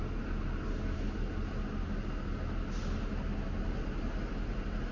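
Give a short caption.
Orion VII diesel transit bus running, heard from inside the cabin, its engine a steady low drone. A few short hisses of air, typical of the bus's air brakes, come over it now and then.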